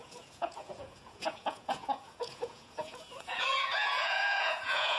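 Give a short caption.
Gamecock roosters in their pens clucking in short repeated notes.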